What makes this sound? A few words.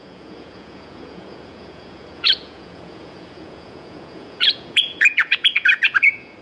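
bulbul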